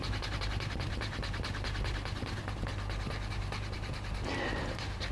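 Wooden edge burnisher rubbed quickly back and forth along the water-dampened, bevelled edge of a vegetable-tanned leather wallet, a faint, even run of rapid friction strokes as the edge is burnished smooth.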